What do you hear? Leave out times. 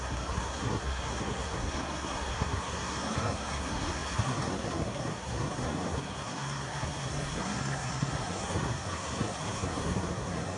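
John Deere tractor's diesel engine running steadily under load as it pulls a scraper land leveler through loose soil.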